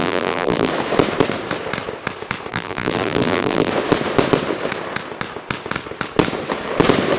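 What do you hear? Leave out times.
TB408 Revolution 150-shot firework battery (cake) firing shot after shot in dense, rapid runs of launches and bursts.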